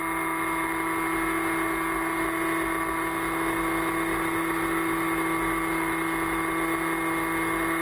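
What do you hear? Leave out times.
An FPV flying wing's motor and propeller running at steady throttle, heard on board: a constant whine over a rush of air noise.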